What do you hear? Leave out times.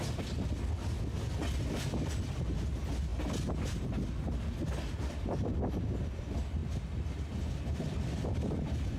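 Moving passenger train heard from inside the coach: a steady low rumble of wheels on rail.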